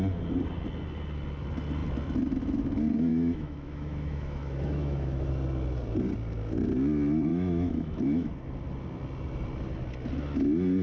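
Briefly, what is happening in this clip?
Dirt bike engine heard on board while riding a trail, revved up and down over and over, its pitch repeatedly climbing and dropping.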